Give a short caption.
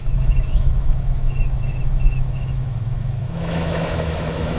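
Footsteps on a dirt trail.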